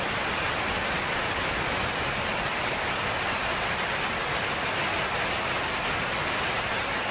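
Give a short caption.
Muddy flash-flood torrent rushing: a loud, steady rush of water.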